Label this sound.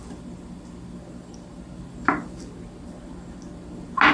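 knife chopping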